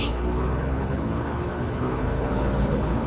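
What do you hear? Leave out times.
Heavily turbocharged Nissan GT-R R35 twin-turbo V6 on twin Precision 64 mm turbos accelerating flat out, its pitch climbing and dropping sharply at each upshift. At top speed a loud rush of wind joins it, with two short hissing bursts, before the engine note falls away as the car slows.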